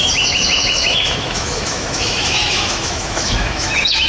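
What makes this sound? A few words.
parrot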